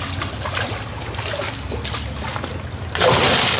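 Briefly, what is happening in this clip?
Pond water sloshing and splashing around a man wading through it, with many short splashes.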